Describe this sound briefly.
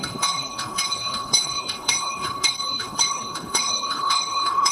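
Santa Cruz Big Trees & Pacific Railway diesel locomotive passing slowly, close by, with a bell ringing in rapid, even strokes.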